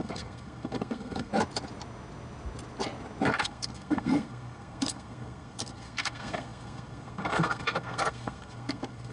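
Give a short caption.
Irregular clinks, knocks and rattles of small metal parts as an aluminium instrument plate with dial wheels is handled and a spanner is tried on its nuts.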